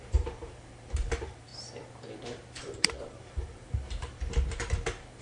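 Irregular computer keyboard and mouse clicks, a dozen or so scattered taps with a few sharper clicks, over a steady low hum.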